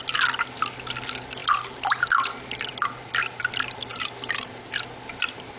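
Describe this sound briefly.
Bleach dribbling and dripping into a glass measuring cup in irregular drops and small splashes, poured a little at a time to reach a set weight.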